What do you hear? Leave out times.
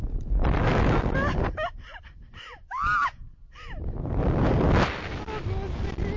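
Heavy wind rushing over a body-mounted camera's microphone as a rope jumper falls and swings on the rope.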